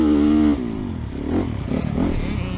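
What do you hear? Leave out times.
Honda 450 motocross bike's single-cylinder four-stroke engine under hard racing throttle, its pitch climbing as it is opened up and dropping as it is shut off or shifted.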